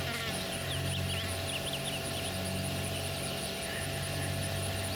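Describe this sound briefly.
Distant drone of a Cessna 421's twin piston engines and propellers as the plane climbs away.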